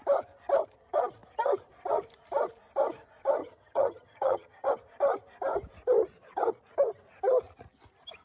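Young coonhounds, a redbone and a black and tan, barking steadily up a tree at a raccoon, about two barks a second with a short break near the end: the dogs are treeing.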